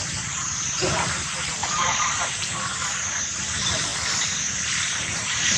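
Outdoor rural ambience: a steady high-pitched hiss with a few short, faint croak-like animal calls.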